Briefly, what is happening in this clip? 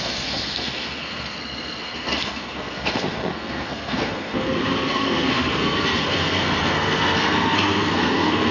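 A street tram running along the street nearby, with the clatter of its wheels on the rails and a few clicks.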